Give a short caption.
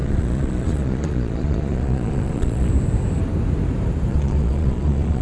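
Steady low outdoor rumble, with no distinct event standing out.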